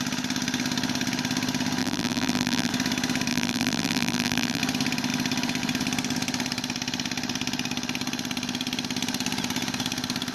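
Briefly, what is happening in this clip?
Small engine of a hand tractor (mud boat tiller) running steadily at an even speed while tilling a flooded paddy, a constant engine hum with no breaks.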